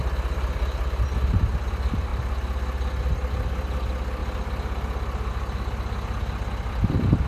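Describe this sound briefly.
Caterpillar 966K wheel loader's diesel engine idling steadily.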